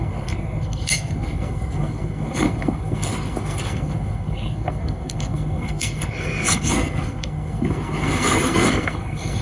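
Bushbuck Destroyer hunting pack being handled, its straps and fittings pulled and worked: two sharp clicks, about a second in and about six seconds in, with a few softer knocks between and a longer rustle near the end.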